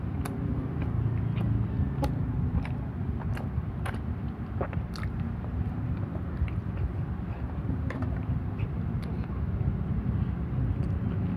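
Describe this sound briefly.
Close-miked eating: a man chewing a mouthful of pancit canton (instant fried noodles), with many small clicks of a fork and mouth over a steady low rumble.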